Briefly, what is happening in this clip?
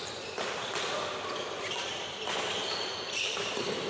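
Badminton rally.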